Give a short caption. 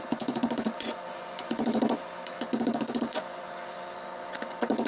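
Hand saw cutting into a wooden spoon blank held on a chopping stump.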